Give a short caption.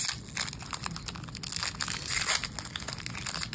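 Wrapper of a Topps baseball card pack being torn open and crinkled in the hand.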